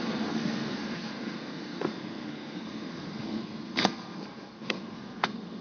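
Yamaha 200 HPDI two-stroke V6 outboard on a flats boat running at speed in the distance, its drone slowly fading as the boat pulls away. Four sharp knocks cut through it, the loudest about three and a half seconds in.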